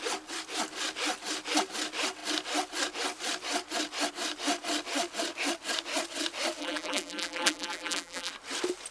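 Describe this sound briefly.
Handmade buck saw cutting through a log in fast, even back-and-forth strokes.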